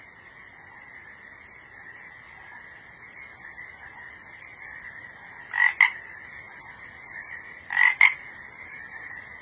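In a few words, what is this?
frog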